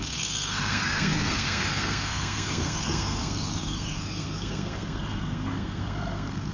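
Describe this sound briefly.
Steel tape measure being pulled out and dragged across the metal slats of a laser cutter's bed.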